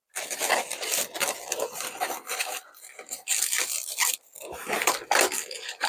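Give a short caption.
Latex balloons being handled, twisted and pushed into place: irregular rubbing, scraping and crinkling of rubber.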